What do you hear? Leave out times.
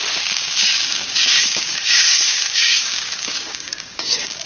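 Spiced gravy and fried carp pieces sizzling in a hot iron wok over a wood fire, with the clicks and scrapes of a slotted spoon stirring.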